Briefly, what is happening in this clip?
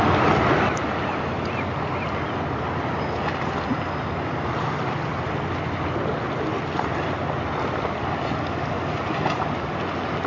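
Steady wind and sea noise with a low, steady engine drone from a passing ship.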